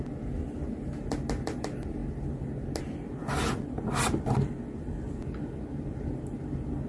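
A plastic slime jar being handled: a few light clicks, then its screw-on plastic lid twisted off with short scraping sounds, and a single thump about four and a half seconds in, the loudest sound. A low steady hum runs underneath.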